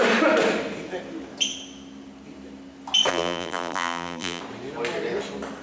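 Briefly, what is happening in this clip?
Table tennis ball clicking sharply and irregularly off rackets and the table.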